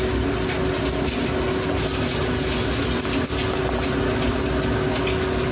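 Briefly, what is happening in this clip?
Steady kitchen background noise with a constant low hum, and a few faint light clinks of tableware as side dishes are spooned out.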